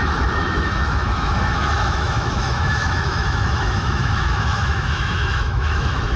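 Airbus A330 jet's engines running as it rolls along the runway close by: a loud, steady rush of jet noise over a heavy low rumble, with a high whine that sinks slowly in pitch.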